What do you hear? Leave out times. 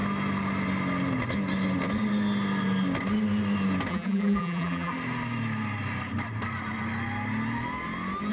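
Dacia Duster hill-climb race car's engine heard onboard, revs climbing and dropping repeatedly with gear changes and lifts for corners.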